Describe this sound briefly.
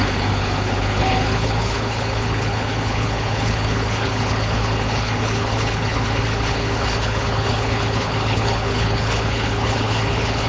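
Farm tractor engine running steadily under way, heard from the tractor's seat.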